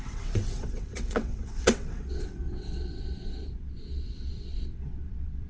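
A few sharp clicks of the Peugeot Metropolis scooter's key and switches, the loudest about one and a half seconds in, as the ignition is switched on. A steady electrical tone follows in two parts, with a short break between them, while the instrument panel runs its power-on self-test.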